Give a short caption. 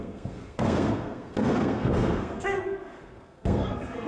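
Four loud thuds of wrestlers hitting the wrestling ring mat, each dying away in the hall's echo.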